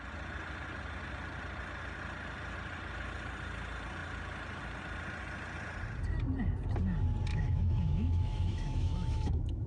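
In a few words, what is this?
car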